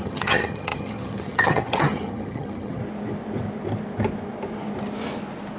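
A few light metallic clicks and knocks, the loudest pair about two seconds in, from hands working on a 3D printer's aluminum frame and gantry. After that only a faint low hum is heard.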